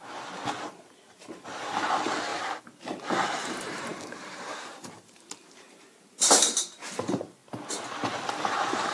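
Running knife for plaster cornice, a sheet-metal profile on a wooden sled, pushed along the wet plaster moulding in repeated scraping strokes, each one to two seconds long, shaping the run. There is one sharp knock about six seconds in.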